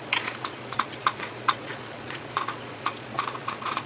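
Eating spaghetti from a bowl: a quick, irregular run of small clicks from a fork against the bowl, mixed with chewing.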